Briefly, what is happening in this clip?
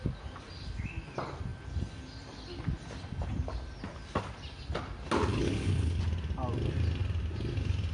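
Outdoor background of faint voices with scattered short knocks over a steady low rumble.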